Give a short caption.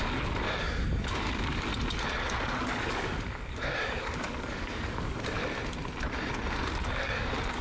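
Wind rushing and buffeting over the microphone of a camera carried by a mountain biker riding downhill, mixed with the rumble and rattle of the bike over the dirt trail.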